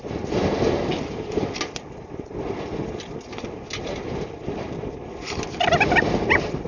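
Hand and metal parts rubbing and scraping inside a steel air cleaner housing. A few short, high squeaks follow about six seconds in.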